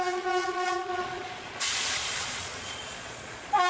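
Indian Railways electric locomotive horn sounding twice: a long blast of about a second and a half, then a short blast near the end. A loud burst of hiss lasting about a second falls between them, over the steady noise of passing trains.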